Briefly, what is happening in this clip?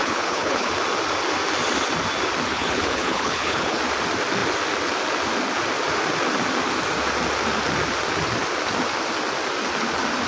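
Floodwater rushing down a street in heavy rain, with rain falling: a steady, unbroken rush of water.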